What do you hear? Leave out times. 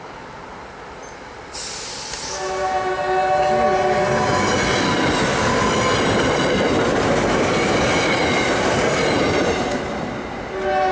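A SEPTA Silverliner IV electric commuter train passes close, sounding its chord horn as it comes.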